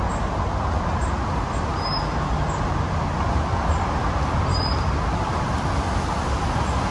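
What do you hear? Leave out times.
Steady outdoor rushing noise, heaviest in a low rumble.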